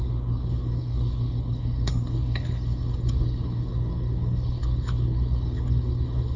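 A handful of light metallic clinks as engine bearing shells and a connecting-rod cap are handled at the crankshaft, about two seconds in and again around five seconds, over a steady low hum.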